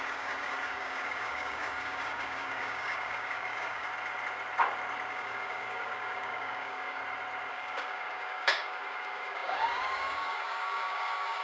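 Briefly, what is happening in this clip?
Bench mill-drill running, its cutter machining metal with a regular light ticking, while an aerosol of cutting fluid is sprayed onto the cut.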